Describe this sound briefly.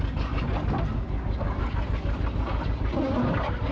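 Tractor engine running with a slow, pulsing beat.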